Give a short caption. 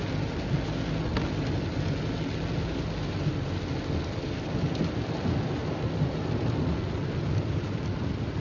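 Steady low rumble and hiss of a car driving in heavy rain, heard from inside the cabin: rain on the windscreen and bodywork and tyres on the wet road.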